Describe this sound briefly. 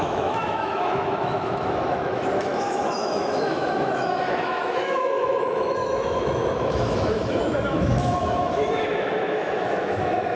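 Indoor futsal play echoing in a large sports hall: the ball thudding off feet and the floor, shoes squeaking on the court, and players' voices calling out.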